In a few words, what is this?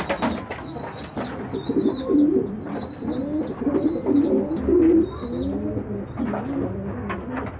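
pigeon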